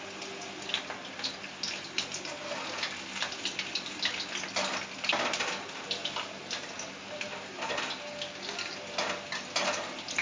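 Batter-coated chicken lollipops deep-frying in hot oil in a steel kadhai: steady sizzling and crackling. A few louder splashes and crackles come about four and a half seconds in and again near the end, as a wire spider strainer turns the pieces.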